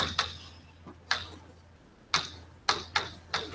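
Chalk writing on a blackboard: a string of sharp taps and short scratches, about ten strokes in irregular clusters.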